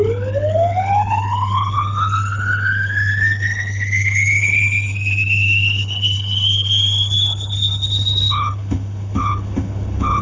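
Commodore 128's SID sound chip playing a diagnostic program's test tone: one pure-sounding pitch glides steadily upward for about eight and a half seconds and cuts off suddenly. Short, evenly spaced beeps follow, a little under a second apart, over a steady low hum.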